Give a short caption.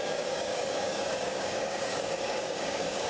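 Homemade free-turbine gas turbine engine starting up on propane: a steady rushing roar of air and combustion, with a faint whine that slowly climbs in pitch as the turbine spools up.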